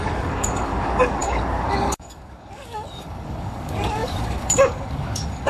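Dogs whining and yipping in excited greeting of a familiar person not seen for a long time, with short whines that slide up and down. Near the end come two short, sharp yelps, the loudest sounds here.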